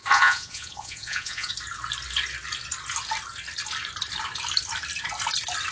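Water poured through a funnel into a chain of taped-together plastic bottles, running and trickling steadily, with one short, louder splash about half a second in.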